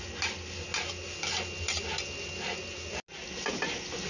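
Cream sauce simmering in a pan, bubbling and sizzling with scattered sharp pops and ticks. The sound drops out for a moment about three seconds in.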